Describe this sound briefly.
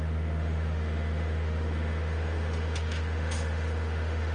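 Kioti DK40se compact tractor's diesel engine idling steadily.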